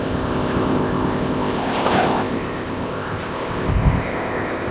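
Gulf surf breaking and washing up the beach, with one wave swelling loudest about two seconds in. Wind buffets the microphone with a low, uneven rumble.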